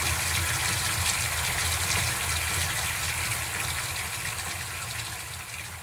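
Ambient background track: steady rushing noise over a low rumble, slowly fading out toward the end.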